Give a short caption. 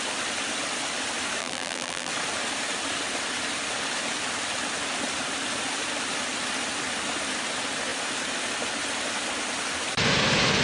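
Waterfall: a steady, even rush of falling water.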